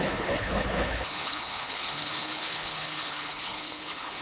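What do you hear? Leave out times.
Small handheld electric power tool working a white carving, its whine wavering in pitch as it bears on the piece. The sound changes in character at a few points through the stretch.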